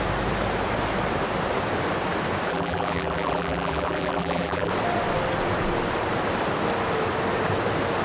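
Steady rushing of flowing water, an even hiss without separate splashes, with a few faint short tones in the background from about halfway.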